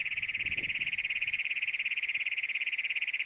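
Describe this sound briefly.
A chorus of Great Plains toads calling, a deafening roar of long, rapid, buzzing trills that overlap continuously.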